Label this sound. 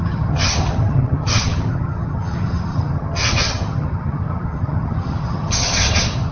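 spray paint can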